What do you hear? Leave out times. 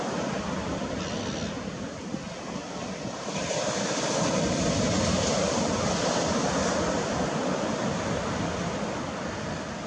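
Surf breaking on a sandy beach.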